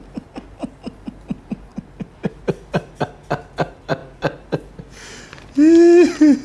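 Stifled giggling: a long run of short laughs, about three a second, fading away. About five and a half seconds in comes a louder, drawn-out vocal sound with a paper rustle.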